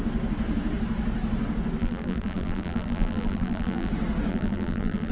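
Team coach's engine idling: a steady, low hum.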